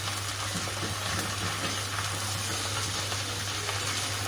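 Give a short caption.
Chopped onion and garlic frying in oil with browned chicken pieces in a pan: a steady sizzling hiss, with a spatula now and then scraping and tapping the pan as the mixture is stirred while the onion softens.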